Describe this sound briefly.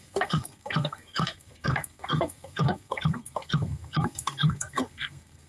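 Motor oil glugging out of a 4-litre plastic canister through a funnel into a car engine's oil filler.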